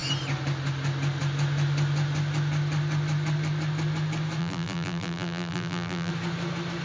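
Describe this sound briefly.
Turbocharged diesel engine of a pro stock pulling tractor held at high revs at the starting line, its pitch creeping slowly upward.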